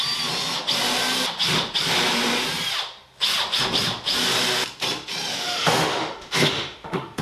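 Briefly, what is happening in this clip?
Power drill running in repeated trigger pulls on wood.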